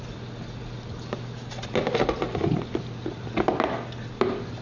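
Clear plastic snake tub and its lid clattering and clicking on a glass table as a boa is set inside and the lid is put on: scattered knocks in the middle, then one sharp click near the end. A low steady hum runs underneath.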